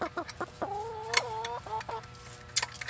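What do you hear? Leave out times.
Backyard hens clucking close by.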